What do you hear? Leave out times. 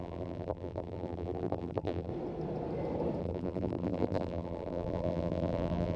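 Calcutta J-Class bogie tramcar with a coupled four-wheel trailer running past, a rumble that grows as it nears.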